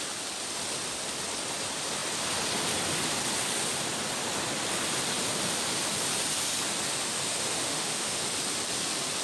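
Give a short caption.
Sea waves breaking and surging around a rocky headland.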